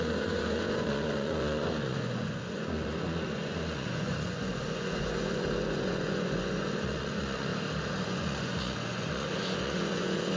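Motorcycle engine running steadily at highway cruising speed under wind and road noise.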